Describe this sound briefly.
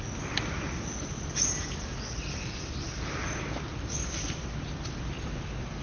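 Tropical forest ambience.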